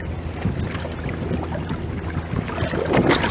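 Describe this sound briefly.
Small boat's outboard motor running steadily with a low, even hum.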